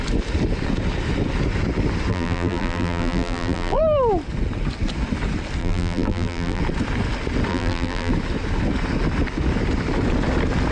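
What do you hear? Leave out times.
Wind rushing over a GoPro's microphone and mountain bike tyres rumbling on dry, loose trail dirt while riding.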